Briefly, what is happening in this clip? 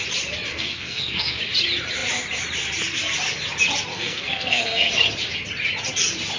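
Caged budgerigars and young chicks chirping and chattering together in a dense, continuous high twitter, with a few short lower calls mixed in.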